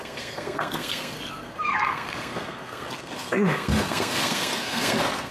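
Plastic carrier bags rustling as they are carried and set down on a counter, with scattered knocks, a short falling squeak about halfway, and a single thump a little after three seconds in.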